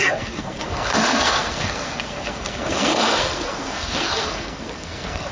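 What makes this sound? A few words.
sea waves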